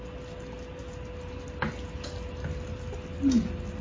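Chickpeas in tomato sauce simmering softly in a stainless steel pan, with a faint steady hum underneath and a single click of the wooden spatula against the pan about two seconds in.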